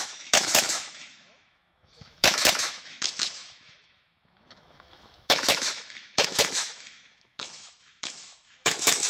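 Sig Sauer MPX 9mm pistol-caliber carbine firing in quick pairs and short strings of shots, each shot sharp and ringing, with pauses of a second or two between groups.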